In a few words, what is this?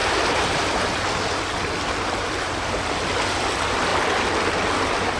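sea waves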